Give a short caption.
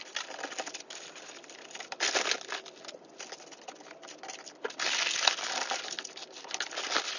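Hands handling food and sweets as they pack them into a box lined with baking paper: paper rustling and crinkling, with light clicks and taps as plastic dessert pots and pastries are set down.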